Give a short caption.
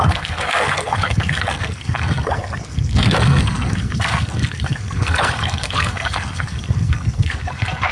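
Shallow muddy seawater splashing and sloshing as fish thrash at the surface, in irregular splashes.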